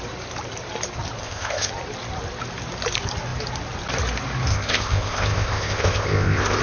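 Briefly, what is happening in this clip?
Outdoor ambience.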